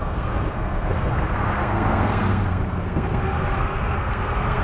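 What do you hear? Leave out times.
Steady engine drone under an even rushing noise, holding a constant pitch.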